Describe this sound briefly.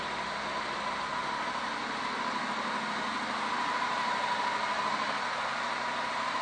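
Honda NC700X's 670 cc parallel-twin engine.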